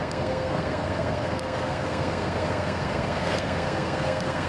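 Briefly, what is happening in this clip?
Steady in-cab noise of a vehicle driving along at road speed: engine drone and tyre noise, with a light, rapid ticking.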